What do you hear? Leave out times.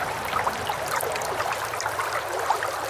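Small waterfall in a tabletop aquaterrarium trickling down rocks into the water below, with many faint droplet plinks and splashes.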